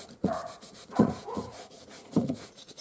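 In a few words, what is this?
scouring pad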